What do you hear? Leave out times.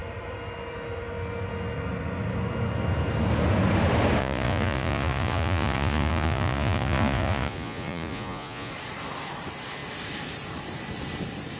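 Jet aircraft engine noise on an aircraft carrier's flight deck.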